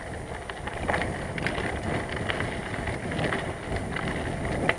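Bicycle being ridden over a rough path: a steady rumble from the tyres and frame with scattered small rattles and clicks, and wind buffeting the microphone.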